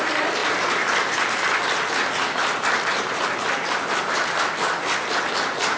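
Crowd applauding: many hands clapping together at a steady level, the claps growing more distinct and separate toward the end.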